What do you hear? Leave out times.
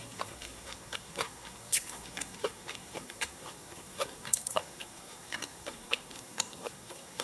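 Close-miked chewing of a soft white-bread chicken-mayonnaise sandwich: a continuous run of short, wet mouth clicks and smacks.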